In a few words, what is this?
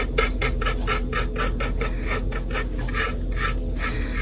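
paintbrush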